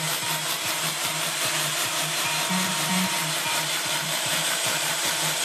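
Handheld power tool running against a stone wall, a steady dense grinding noise.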